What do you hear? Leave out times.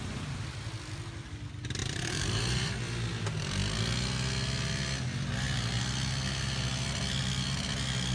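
Two ATV engines running in deep mud while one quad tows the other out on a line.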